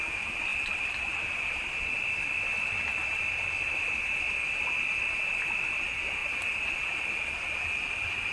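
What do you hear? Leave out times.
A night insect chorus, a steady high-pitched trill holding without a break, with a couple of faint clicks.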